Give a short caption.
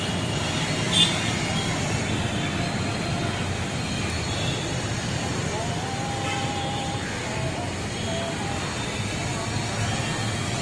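Steady city street din: a continuous traffic rumble with faint voices and scattered brief tones mixed in.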